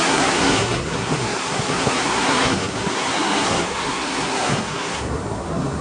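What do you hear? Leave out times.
Fast, turbulent muddy floodwater rushing down a desert wadi in spate: a steady, loud rushing noise.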